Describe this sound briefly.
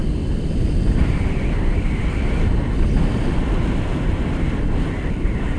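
Wind rushing over the camera microphone as a tandem paraglider flies: a steady, loud, low-pitched buffeting.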